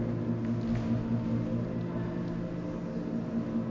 Soundscapes > Indoors
Fan Ventilator Engine - Biennale Exhibition Venice 2025
The sound of the engine of a ventilator fan Sound recorded while visiting Biennale Exhibition in Venice in 2025 Audio Recorder: Zoom H1essential
field-recording, museum, engine, exhibition, fan, ventilator, biennale, rotor, noise, industrial, machine